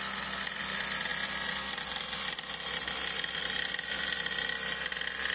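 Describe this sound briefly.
A HIGHPER DBK01 children's pull-start pocket dirt bike.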